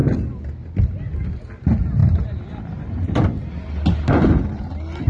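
Kick scooters rolling and landing on the skate ramps, with about five sharp knocks spread a second or so apart, over children's voices.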